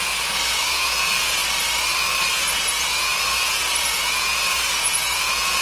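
Electric drill spinning a cylinder hone with abrasive stones in a cast-iron Farmall Super M block bore: a steady drill whine that wavers slightly in pitch, over the gritty scraping of the stones on the bore wall. The bore is being honed out to size for a press fit of a new cylinder sleeve.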